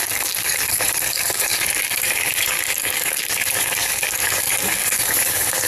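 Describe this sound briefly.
Hot sesame oil sizzling with a steady, dense crackle in a small steel tempering ladle as curry leaves and dried red chillies fry in it: the tadka (thalippu) stage of the dish.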